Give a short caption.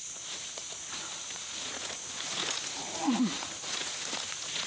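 Brush rustling and twigs snapping as a heavy dead wild hog is hauled through undergrowth, over a steady chorus of night insects.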